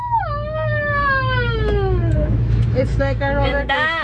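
A high human voice giving one long wordless wail that slides steadily down in pitch over about two seconds, followed by a few short vocal sounds and a quick rising-and-falling cry near the end, over a steady low hum.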